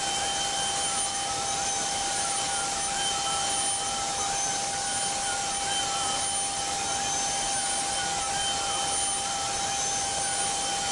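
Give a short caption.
CNC Shark router's spindle running at a steady high-pitched whine as its bit carves a relief into a wooden door panel. A fainter tone wavers up and down beneath the whine.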